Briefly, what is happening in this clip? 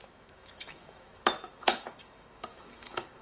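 Kitchen scissors snipping food in a bowl.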